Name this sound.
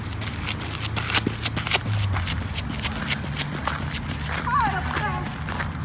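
footsteps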